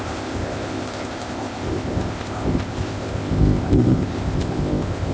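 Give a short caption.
Heavy rain falling steadily in a thunderstorm.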